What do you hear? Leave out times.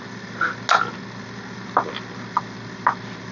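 Handling noise from signing hands.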